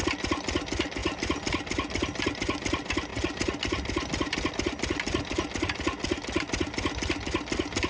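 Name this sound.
diesel engine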